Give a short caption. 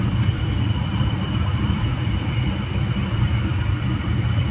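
Night insects calling: a steady high trill.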